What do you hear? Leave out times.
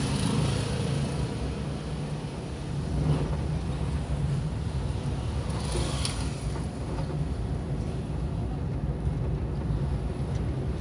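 Moving car's engine and tyre road noise: a steady low drone with a hiss over it, and a few brief louder rushes along the way.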